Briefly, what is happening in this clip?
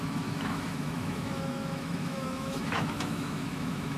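JCB 3DX backhoe loader's diesel engine running steadily as it digs and swings its bucket, with a few short clunks and knocks from the bucket and arm.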